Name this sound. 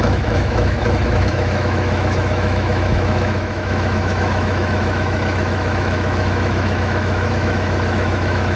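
loader engine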